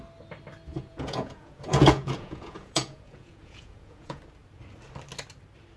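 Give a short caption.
Cardstock pieces and craft tools handled on a plastic cutting mat: scattered taps, clicks and sliding card.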